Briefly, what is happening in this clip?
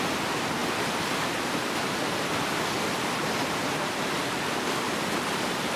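Steady rush of whitewater: a river wave breaking and churning in rapids.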